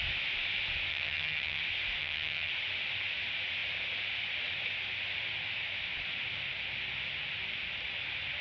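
Steady rain falling on the leaves around an eagle nest, an even hiss picked up by the nest webcam's microphone.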